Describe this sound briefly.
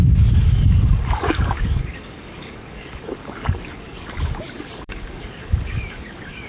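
Shallow stream water sloshing and splashing softly as hands grope along the bottom for snails, with scattered small splashes and low thuds.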